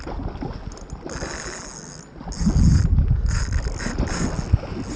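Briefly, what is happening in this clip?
Fishing reel winding in repeated short stretches against a hooked chinook salmon, with water splashing as the fish thrashes at the surface and wind buffeting the microphone.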